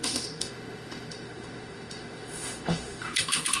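Computer keyboard keys clicking: a couple of light taps soon after the start, then a quick run of about eight keystrokes in the last second as shortcut keys are pressed, the loudest at the end.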